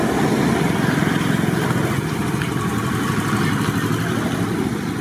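A small engine running steadily close by, with fast even pulsing, amid street traffic noise.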